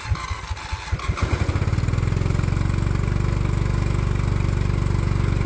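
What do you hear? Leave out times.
Lawn tractor engine cranked over by its starter, hot-wired after the key did nothing, with a rapid steady pulsing.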